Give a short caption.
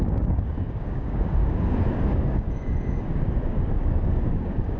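Heavy wind noise on the microphone from the airflow of a paraglider in flight.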